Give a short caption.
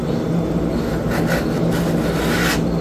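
Chef's knife slicing through a raw potato and knocking on a wooden cutting board: several scraping cuts with short knocks spread through.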